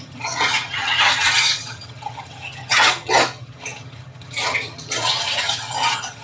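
Foil trading-card packs and stacks of cards being handled on a tabletop: stretches of crinkling and rustling, with two sharp clicks about three seconds in.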